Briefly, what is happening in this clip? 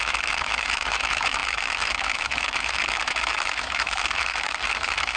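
Mountain bike rolling over a dirt forest trail, picked up by a camera mounted on the handlebars: a steady rattling rush of tyres and frame vibration, with many small knocks from bumps.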